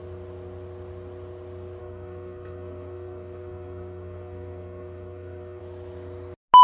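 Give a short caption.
Steady low hum made of several unchanging tones.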